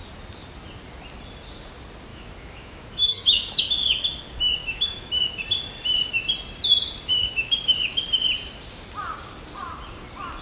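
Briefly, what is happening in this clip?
Wild songbirds singing in phrases of sharp, high, falling notes, each phrase a quick run of chirps.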